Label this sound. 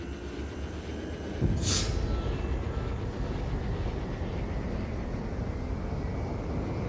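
rumble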